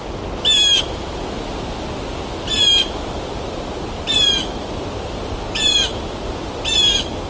Kings, Subd. B, NS, Canada - Helicopter resonating the hills and blue Jays
This helicopter flew over several time while we were here. Sometimes its drone reverberated in the hills. In the quiet between Blue Jays chattered.